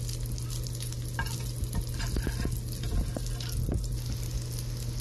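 Bacon sizzling in hot fat in an aluminium pan, with several sharp clicks and scrapes of a metal spatula against the pan, mostly in the middle of the stretch, as the cooked strips are lifted out.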